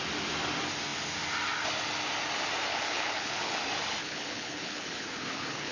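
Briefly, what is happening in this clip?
High-pressure washer spraying water over a car's body, a steady hiss of spray.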